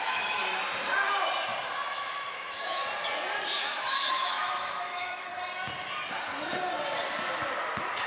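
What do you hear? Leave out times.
Basketball game in a large gym: the ball bouncing on the court.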